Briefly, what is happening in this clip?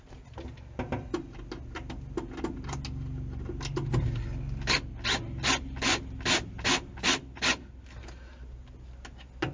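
Cordless drill/driver driving screws into a parking brake boot retainer.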